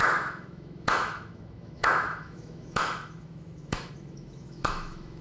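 Slow, evenly spaced hand claps, six in all, about one a second, each with a short echo, over a low steady hum.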